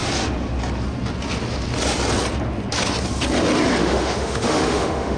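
Snowboard sliding and scraping over snow with a rush of wind buffeting the camera's microphone. The scrape swells about three and a half seconds in.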